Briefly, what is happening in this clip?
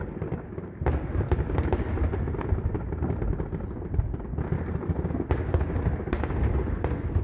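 A dense barrage of aerial firework shells bursting: a continuous rumble and crackle of many explosions.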